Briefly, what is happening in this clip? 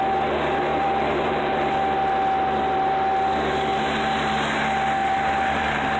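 Tractor engine running steadily under load, heard from inside the cab while pulling a disc harrow, with a steady high whine over the engine hum.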